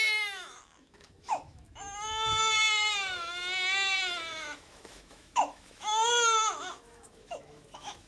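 Newborn baby crying: a wail ending about half a second in, a sharp gasp, a long wail of nearly three seconds, then another gasp and several shorter cries toward the end.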